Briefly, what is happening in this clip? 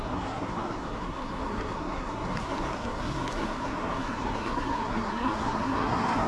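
Road traffic on a wet road: cars passing in the next lane, each a hiss of tyres on wet pavement that swells and fades, several times over a steady low rumble.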